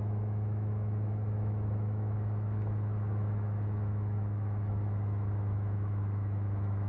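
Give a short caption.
Car engine running steadily under way, a loud low drone over road and wind noise.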